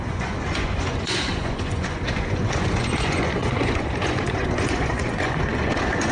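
A mussel shell dropped by a herring gull strikes the wooden pontoon deck with one sharp knock about a second in, followed by a few faint ticks, over steady outdoor background noise.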